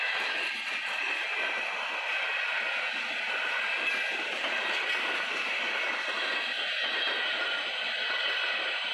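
Arkansas & Missouri Railroad freight train's open-top hopper cars rolling past, their steel wheels making a steady loud rolling rumble and hiss on the rails.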